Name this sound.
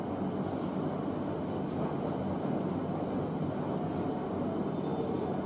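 insect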